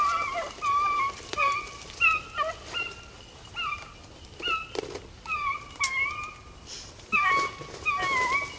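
Pack of beagles baying as they run a rabbit's track: many short, high yelping bays, several voices overlapping, coming in quick strings with brief gaps.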